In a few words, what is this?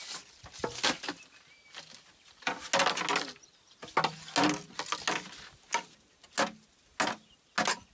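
bamboo cutting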